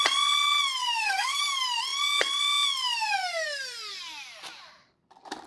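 Flywheel motors of a 3D-printed dual-magazine Nerf-style blaster spinning up to a high whine. The pitch dips twice as darts are fired, with sharp clicks of the solenoid pusher. The whine then winds down in a long falling glide as the flywheels coast to a stop.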